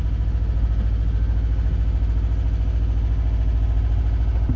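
A sailboat's engine idling steadily, with a strong low hum and a fast, even pulse.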